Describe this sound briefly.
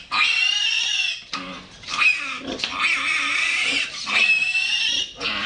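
A piglet, held up by its hind legs for treatment, squealing in distress.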